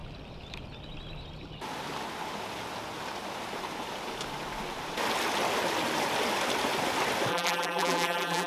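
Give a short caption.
Glacier-fed irrigation water channel running beside a footpath.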